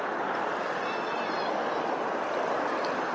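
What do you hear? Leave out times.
Steady rush of water lapping on open water.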